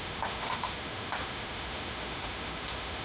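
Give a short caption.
Irregular sharp clicks and ticks, about a dozen, from glue slime being stirred in a clear plastic tub.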